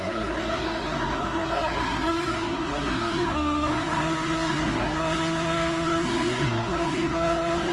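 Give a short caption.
Nissan 240SX drift car doing a burnout.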